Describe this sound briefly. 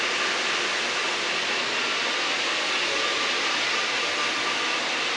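Steady rushing noise of iron ore pellets pouring down the ore dock's chutes into a lake freighter's holds.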